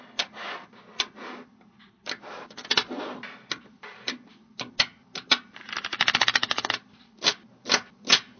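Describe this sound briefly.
Small neodymium magnet balls clicking sharply as they snap onto one another, many clicks in quick irregular runs, with stretches of soft rubbing and rattling as rows of balls are pressed and slid into place.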